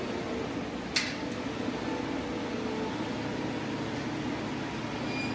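Feed mixer wagon running as it drives along the feed alley and discharges feed: a steady mechanical rumble and hum, with one sharp click a little over half a second in.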